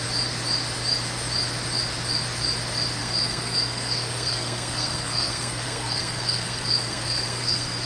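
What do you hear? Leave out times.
Crickets chirping.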